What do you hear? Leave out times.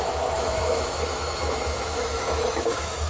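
Portable band saw running, its blade cutting through steel exhaust tubing with a steady cutting noise.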